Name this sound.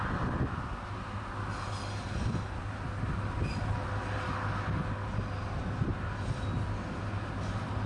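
electric train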